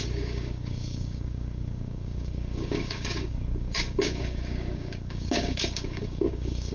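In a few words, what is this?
sewer camera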